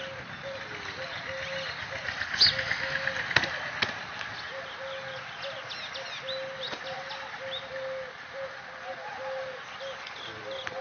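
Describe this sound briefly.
Birds calling.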